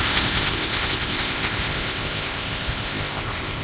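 Cauliflower rice stir fry cooking in butter in a skillet, a steady, soft sizzle as heavy cream is poured in.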